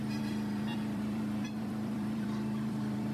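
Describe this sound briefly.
Heavy diesel vehicle engines running steadily, with people's voices in the mix. The sound changes abruptly several times.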